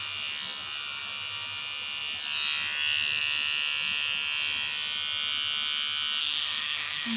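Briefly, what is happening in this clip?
Small electric pet trimmer running with a steady high buzzing whine as it trims the fur on a cat's paw. The whine shifts slightly now and then.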